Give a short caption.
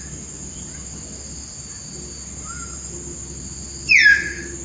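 Hill myna calling.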